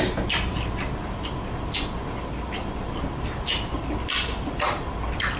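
Close-miked eating sounds: short, wet mouth smacks and clicks of chewing seafood, about seven at irregular intervals.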